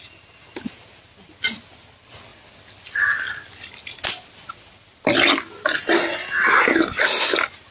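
A sharp metal clink, then from about halfway a run of short, irregular scraping and splashing sounds: liquid being poured into a large pot of crab curry and stirred with a metal ladle against the pot.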